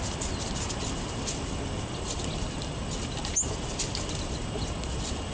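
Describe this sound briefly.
Golden-crowned and white-crowned sparrows pecking birdseed off a wooden picnic table: light, scattered tapping over a steady outdoor hiss.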